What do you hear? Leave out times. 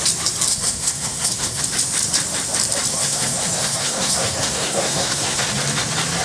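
Garden hose spray nozzle hissing as water is sprayed onto vinyl siding, rinsing off a bleach-and-soap house wash.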